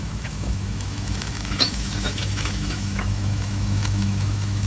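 Raw beef ribs sizzling on the grate of a small charcoal kettle grill over hot coals, with scattered crackles and pops, for a brief flame sear. A steady low hum runs underneath.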